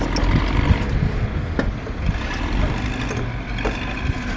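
A low rumble with a few light knocks, about two seconds in and again near four seconds, as a replacement air-conditioner compressor is handled and seated on its rubber-grommeted mounting base.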